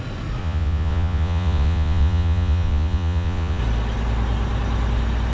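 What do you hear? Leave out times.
Semi truck's diesel engine running steadily on the road.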